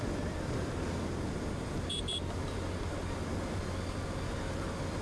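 Motorcycle engine running at steady cruising speed, with wind and road noise rushing over the camera microphone. Two short high beeps about two seconds in.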